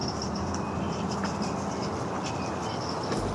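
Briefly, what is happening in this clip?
Steady rushing of floodwater flowing across a lane, with small birds chirping now and then above it.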